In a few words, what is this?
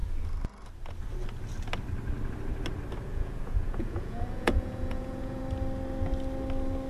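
trolling motor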